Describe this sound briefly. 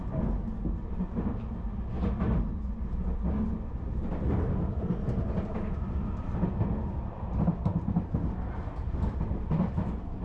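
Tobu Spacia X limited express train running, heard from inside the passenger car: a steady low rumble of wheels on rails with scattered clicks and knocks.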